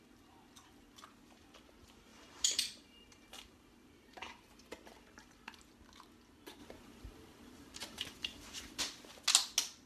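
A dog chewing a treat, with small wet mouth clicks and crunches. A few louder sharp clicks and rustles come about two and a half seconds in and again near the end.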